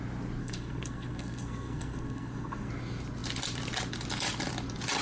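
Donruss Optic basketball card pack wrapper crinkling and tearing as it is ripped open by gloved hands, a few short crackles in the second half over a faint steady hum.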